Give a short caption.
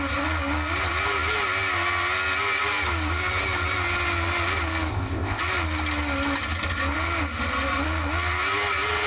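Kart cross buggy's engine heard from on board at racing speed, its pitch rising and falling again and again as the driver accelerates and lifts through the corners, over a steady low rumble.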